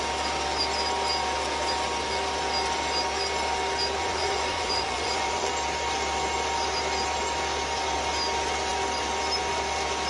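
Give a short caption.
MTZ 820.2 tractor's diesel engine running steadily under load while pulling a mounted plough, with a constant high whine over the engine sound.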